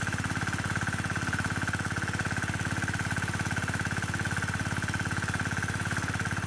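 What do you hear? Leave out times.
Massey Ferguson garden tractor's engine running at a steady speed under load as it drives through snow, with a rattly chug and a steady high whine over it.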